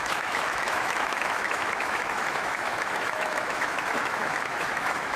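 Audience applauding, many hands clapping steadily, starting at once and keeping an even level throughout.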